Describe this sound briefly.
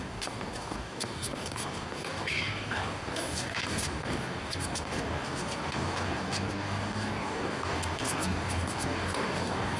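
Tennis rally on a hard court: sharp pops of racket strikes and ball bounces at irregular intervals, with scuffing footsteps between them.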